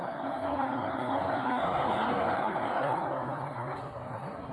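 A large truck driving past, its engine and tyre noise swelling to a peak about two seconds in and then fading as it goes by.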